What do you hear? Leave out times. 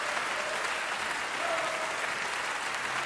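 Theatre audience applauding steadily, with a few voices calling out from the crowd.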